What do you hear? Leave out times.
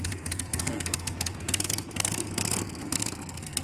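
Motorcycle engines running close by with a deep, uneven rumble and sharp exhaust pops.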